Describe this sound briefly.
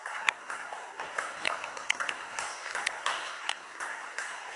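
Table tennis ball clicking off bats and the table in a doubles rally.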